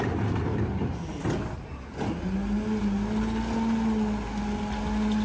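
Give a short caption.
Rear-loading garbage truck, a Mack MRU with a PowerTrak packer body, working at the curb: steady hydraulic whine as its cart tipper lifts and dumps bins, with repeated clanks and thuds of plastic carts and falling trash.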